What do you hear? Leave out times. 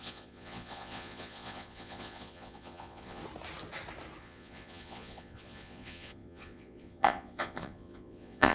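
A plastic spice bag crinkling as ground spice pours from it into a plastic canister.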